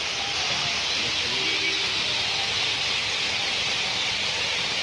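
A steady, even hiss with no change in level, and faint distant voices underneath.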